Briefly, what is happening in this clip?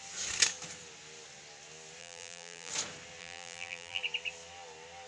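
A steady drone with a slowly wavering pitch, like a running engine, lies under the whole stretch. Two sudden flapping thumps.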